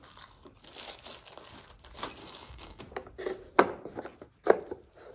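Crinkling and scratching of plastic being handled, then two sharp plastic knocks as a piece of a plastic cat treat maze board is handled and set in place.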